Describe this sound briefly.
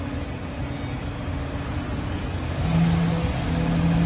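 CF SC4X4 CNC mortiser and tenoner running, its four-spindle cutting heads working wooden parts: a steady mechanical whir over a constant low hum.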